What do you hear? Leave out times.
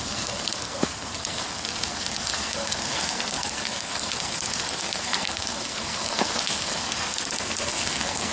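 A paper poster soaked in barbecue sauce, Pepsi and Everclear burning on a grill: a steady hiss of small flames with frequent crackles and pops.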